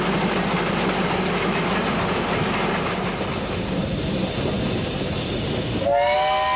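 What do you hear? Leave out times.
Oil-fired Garratt articulated steam locomotive working a train with a steady rush of exhaust and steam hiss.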